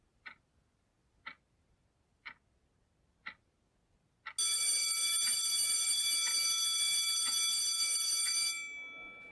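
A clock ticking once a second. About four and a half seconds in, a school bell starts ringing loudly, rings steadily for about four seconds, then fades.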